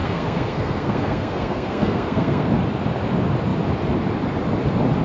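Steady wind noise on the microphone over the continuous wash of surf on a beach.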